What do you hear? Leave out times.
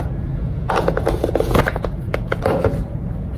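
Insulated lunch-box containers and their plastic lids being handled and set down: scattered clicks and knocks.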